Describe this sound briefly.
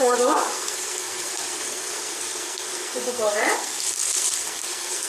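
Sliced onions, green chillies and curry leaves sizzling in hot oil in a nonstick frying pan, stirred now and then with a wooden spatula.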